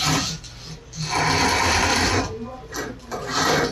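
Grinding wheel turned by hand against the blackened bevel of a plane iron: a few scratchy scrapes of abrasive on steel, the longest in the middle. It marks where the wheel contacts the bevel, to check the grinding angle.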